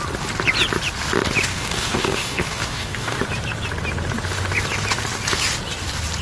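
A small flock of pullets (young hens) peeping and clucking softly while they forage, in many short, high chirps. Scratching and rustling in pine straw comes and goes, most of it in the first half.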